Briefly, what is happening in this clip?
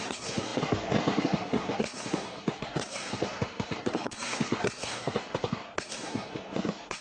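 Small-arms gunfire.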